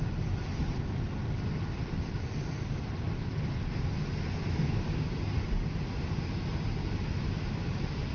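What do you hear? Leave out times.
Steady road and tyre noise inside a car cabin driving on a snowy highway.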